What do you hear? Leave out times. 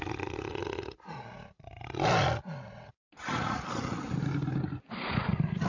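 Jaguar roaring and growling.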